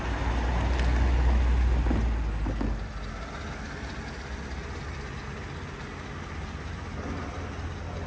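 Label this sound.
car engine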